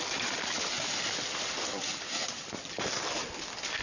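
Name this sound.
brush rustling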